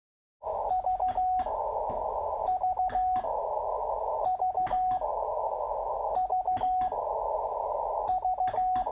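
Morse code heard on a ham radio receiver. A single beep tone keys out a quick group of short beeps ending in a longer one, about every two seconds, with the hiss of a narrow receiver filter filling the gaps between groups. It fades out near the end.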